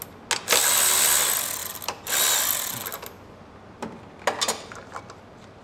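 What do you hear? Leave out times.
Cordless electric ratchet running in three short bursts, spinning 7/16 nuts off a Briggs and Stratton Intek engine. A few light clicks follow as parts are handled.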